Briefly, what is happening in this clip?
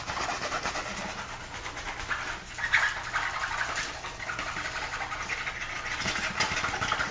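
Fingers scratching the surface of a small zippered pouch: a continuous close-up scratching rustle.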